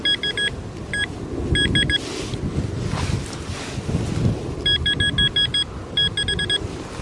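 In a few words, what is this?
pinpointer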